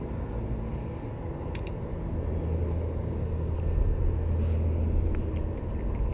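A low, steady motor hum that starts about two seconds in and grows slowly louder, with a few faint clicks over it.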